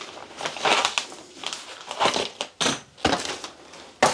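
Clear plastic packaging crinkling and rustling as a coiled bandsaw blade is slid out of its bag, in irregular rustles with a few louder crackles.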